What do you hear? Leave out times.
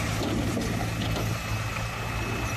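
Heavy diesel earthmoving machinery running steadily under load, with a few sharp metallic clanks.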